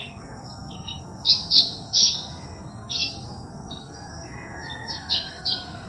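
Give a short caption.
Long-tailed shrike singing in short, loud, scratchy high notes.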